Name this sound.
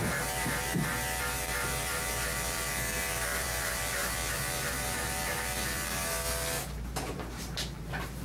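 hair clippers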